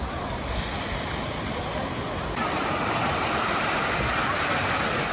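Small sea waves washing against a rocky, pebbly shore in a steady wash; about two seconds in it becomes louder and swells, then eases slightly toward the end.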